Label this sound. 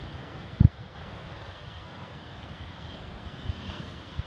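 ocean surf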